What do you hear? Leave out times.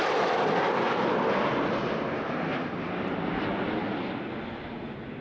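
A formation of BAE Systems Hawk T1 jets flying past overhead, their turbofan engines making a loud roar.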